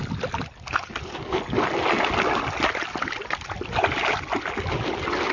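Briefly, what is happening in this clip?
Catfish splashing and thrashing at the water's surface as they feed on floating pellets.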